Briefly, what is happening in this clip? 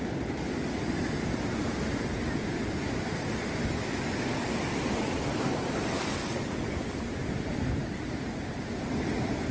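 Rough Mediterranean surf breaking and washing over stone breakwater blocks, with a continuous rush of water and wind buffeting the microphone.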